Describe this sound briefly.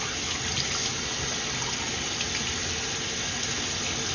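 Bathroom sink faucet running steadily while a stainless steel bowl is rinsed and scrubbed with a sponge under the stream.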